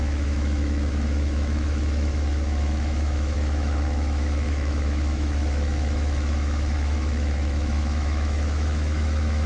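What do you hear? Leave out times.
Cessna 140A's air-cooled four-cylinder Continental engine and propeller idling steadily with the aircraft standing on the ground, a constant low hum with no change in speed.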